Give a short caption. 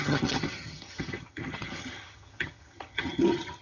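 Handling noises: rustling, clicks and knocks as a sewing machine's power cord and plastic foot pedal are moved and picked up.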